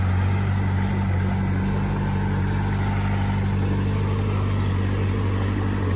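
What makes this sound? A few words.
diesel engine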